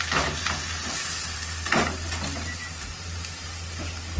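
Potato strips sizzling as they fry in oil in a pan (Nepali Mustang aloo), a steady hiss over a constant low hum, with a couple of sharp clinks near the start and about two seconds in.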